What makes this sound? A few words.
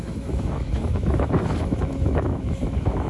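excavator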